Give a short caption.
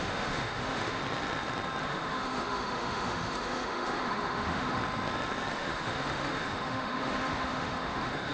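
Electric motor and pusher propeller of a HobbyKing Bixler 2 foam RC plane whining steadily, heard from a camera on board with wind noise rushing past.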